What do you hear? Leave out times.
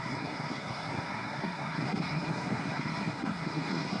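John Deere W650 combine harvester running steadily while harvesting barley.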